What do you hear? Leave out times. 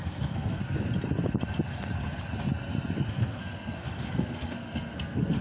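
Articulated low-floor electric tram passing close by at low speed: a low rumble from the wheels and running gear, with a faint steady electric whine above it.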